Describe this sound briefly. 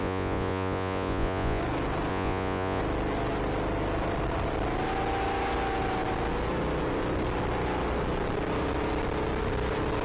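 Several 6.5 hp racing-kart engines running together, their pitches rising and falling as the karts speed up and slow through the corners.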